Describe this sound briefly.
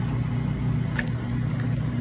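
A steady low machine hum, with a few faint light taps as raw potato slices are laid by hand into a crock pot.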